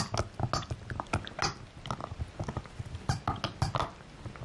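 Small dog chewing a green rubber toy ball: irregular crunching and clicking of teeth on rubber, several times a second.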